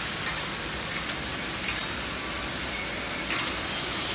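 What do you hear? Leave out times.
Bonnell spring assembly machine running as it laces coil springs together.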